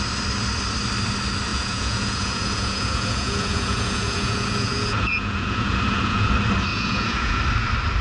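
Epilog CNC laser cutter cutting acrylic sheet: a steady machine hiss with a high whine running through it. The sound shifts slightly about five seconds in with a short click, then cuts out near the end.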